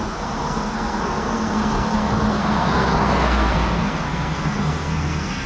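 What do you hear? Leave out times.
Road traffic.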